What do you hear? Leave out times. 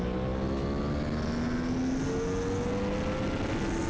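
2018 Yamaha R1's crossplane inline-four engine under hard acceleration.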